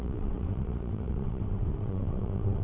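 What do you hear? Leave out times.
Steady in-cabin driving noise of a car cruising through a road tunnel: a low engine hum and tyre and road rumble, heard from inside the car.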